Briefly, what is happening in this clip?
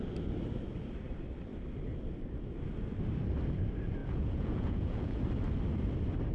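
Airflow of a paraglider in flight buffeting an action camera's microphone.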